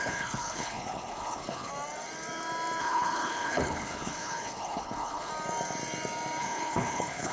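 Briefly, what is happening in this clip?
Cordless handheld window vacuum running as its squeegee is drawn over a blackboard, a steady high motor whine whose pitch dips slightly now and then as the load changes.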